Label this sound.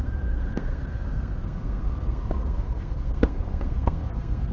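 siren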